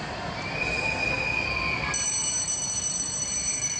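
Drop-tower amusement ride lifting its seats: a steady mechanical rumble with a squeal early on, then a high steady whine from about two seconds in.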